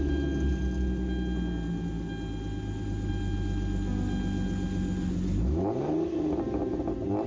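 Hyundai Genesis Coupe engine idling just after start-up, then revved twice, about five and a half and seven seconds in, each rev rising and falling back.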